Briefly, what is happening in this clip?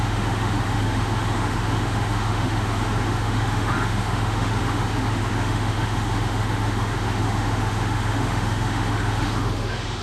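Fire truck's diesel engine idling up close, a steady roar with a constant whine on top.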